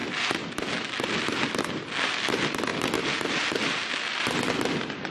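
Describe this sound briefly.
Fireworks display: aerial shells bursting in quick, dense succession with crackling, a near-continuous run of sharp bangs and crackles.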